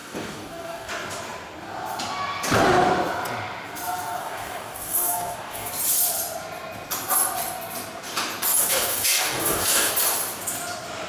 Berlin, Urbanstr., Nachbarschaftshaus - stairway area
Nachbarschaftsshaus, entry hall, stairway, ambience